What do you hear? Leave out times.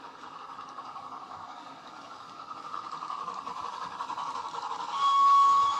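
Steam locomotive sound played through the speaker of a LokSound DCC sound decoder in a Hornby Dublo model of the LNER A3 Flying Scotsman.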